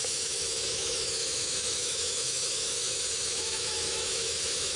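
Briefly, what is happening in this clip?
Iwata WS-400 spray gun with a 1.5 HD nozzle hissing steadily as its compressed air atomises clear sealer over a car roof, with a faint steady hum underneath.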